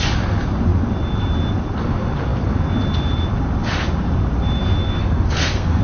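Steady low hum with a faint high-pitched beep repeating about every second and a half. A few short scratchy strokes of a marker on a whiteboard come in the second half.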